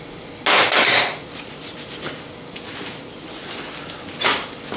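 Metal clattering as hand tools and loose bolts are set down on the workbench: two close, loud clatters about half a second in, and a shorter one near the end.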